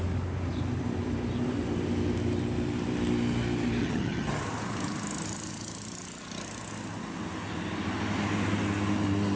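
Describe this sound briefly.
Motorcycle engines running at low, steady revs as bikes ride slowly past close by.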